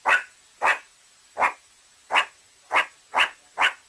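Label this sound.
meerkat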